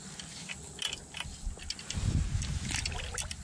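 Light water splashing and dripping at the surface beside a small boat, with a few sharp clicks. A low rumble builds from about halfway through.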